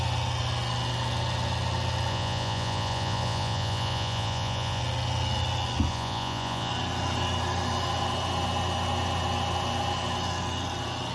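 Maple sap vacuum pump running steadily with a loud, even hum, pulling about 24 inches of vacuum on the sap lines. A single brief knock sounds about halfway through.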